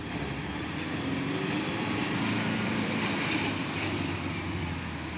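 Tata Yodha pickup's diesel engine working under load as it pulls through deep mud, the revs rising and falling.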